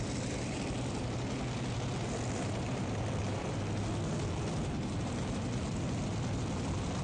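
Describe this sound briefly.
Unlimited Modified pulling tractor running its engines at full throttle down the track during a pull, heard as a loud, steady, continuous engine noise.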